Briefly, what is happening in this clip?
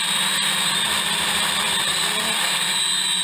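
A hexacopter's six electric motors and propellers running in flight, heard from a camera mounted on the frame: a loud, steady buzz with a high whine.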